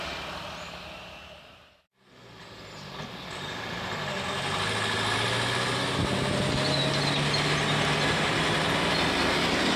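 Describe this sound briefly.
A passing scooter fades out and the sound cuts off briefly.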